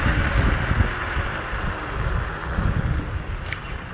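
Wind buffeting the microphone on a moving electric scooter, with low, uneven rumble from the ride. It eases off as the scooter slows from about 21 to 9 mph.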